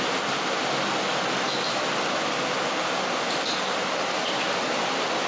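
Steady hiss of room noise, with a few faint short ticks scattered through it.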